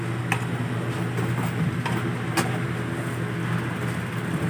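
A few faint clicks from the plastic parts of a ring light being handled and fitted together, over a steady low hum.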